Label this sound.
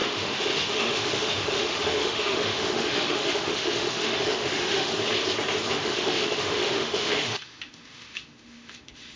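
running water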